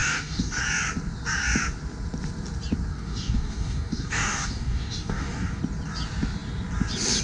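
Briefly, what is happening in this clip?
A crow cawing.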